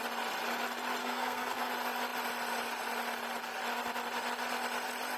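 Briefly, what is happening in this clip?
Electric wood lathe running with a steady hum while a hand-held chisel scrapes and cuts inside the spinning wooden blank, hollowing out a wooden cup.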